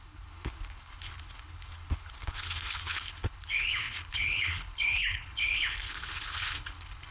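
Dry rustling and scraping while a man climbs a palmyra palm's fibrous trunk, loudest from about two and a half seconds in. In the middle of it a bird gives four short chirps, each rising then falling, evenly spaced.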